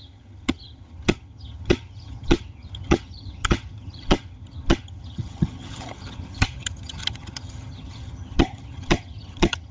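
A small hammer striking a blade or wedge driven into a green log, splitting it: sharp wooden knocks starting about half a second in, evenly spaced at nearly two a second at first, then irregular, with a quick cluster of blows near the end.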